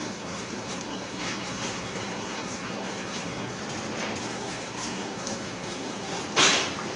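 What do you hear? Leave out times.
Eye-drop bottle filling and capping machine running: a steady mechanical clatter of many small rattling clicks as plastic bottles and dropper tips move along the line.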